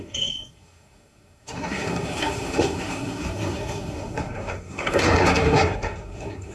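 Schindler 3300 lift: a short beep as a floor button is pressed on the car's keypad, then the sliding doors running shut with a steady noise, and a loud clunk about four and a half seconds in, after which the sound fades.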